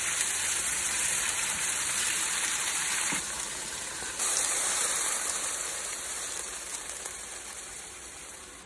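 Chicken leg quarters sizzling in hot oil in a frying pan: a steady hiss that drops briefly about three seconds in, comes back a second later, and fades toward the end.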